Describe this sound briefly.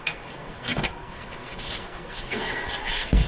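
Metal knocks and clinks as a large stainless-steel stand mixer's balloon whisk is unlatched and handled over its steel bowl.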